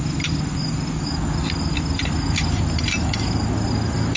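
Steady high-pitched insect trilling, with scattered light clicks and taps of a utensil and ceramic bowl against a ceramic plate as noodles are arranged, a small cluster of them near the end.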